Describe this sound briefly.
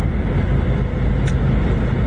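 Steady low rumble of a car and road traffic heard from inside a car, with faint muffled voices now and then.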